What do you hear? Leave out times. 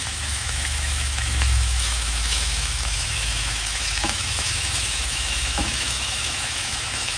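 Chicken breast pieces sizzling in hot oil with onion and garlic in a coated frying pan. A steady hiss runs throughout, while a wooden spatula stirs and taps against the pan now and then.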